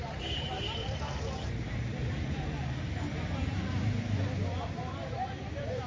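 Low rumble of a vehicle on the road, swelling about four seconds in, under a murmur of crowd voices.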